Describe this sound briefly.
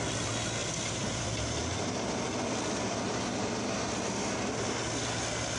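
Heavy diesel engines of a Caterpillar D5K XL crawler bulldozer and nearby crawler excavators running steadily as they work the soil.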